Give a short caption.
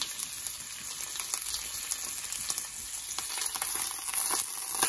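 Steak fat cap sizzling and spitting in hot oil in a cast iron skillet.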